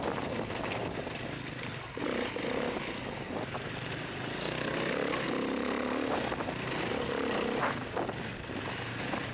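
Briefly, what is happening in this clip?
Enduro motorcycle engine under way off-road, its revs rising and falling over and over as the rider works the throttle and gears on a dirt track.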